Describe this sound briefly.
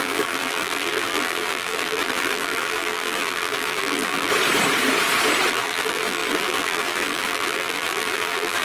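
A small woodland stream running steadily over rocks, with a couple of faint clicks.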